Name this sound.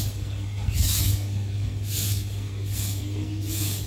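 insect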